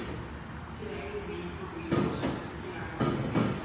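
Two brief handling noises, short scuffs and knocks about two and three seconds in, as the high and low calibration gas bottles are being shut off.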